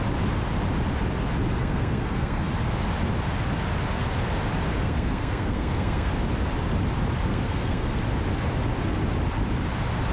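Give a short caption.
Steady rushing road noise of a car driving along, with tyre, engine and wind noise blended into one constant roar.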